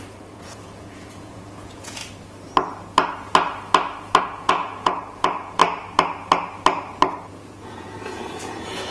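Kitchen knife chopping hard-boiled eggs on a wooden cutting board: about a dozen even knocks, roughly two and a half a second. Near the end there is a soft rustle as the diced egg slides off the board into a pot.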